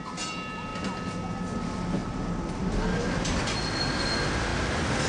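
Street tram passing close by: wheels rumbling on the rails, growing louder toward the end, with a few sharp clicks about three seconds in and a brief high wheel squeal just after. A motor whine rises in pitch as the tram moves off.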